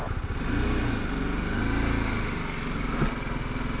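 Motorcycle engine idling steadily as it warms up, its pitch rising and falling gently a couple of times.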